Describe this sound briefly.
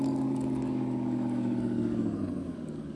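Electric motor and gearbox whine of a Huangbo 1/10 scale RC crawler, a Traxxas Bronco clone, driven over dirt and rocks.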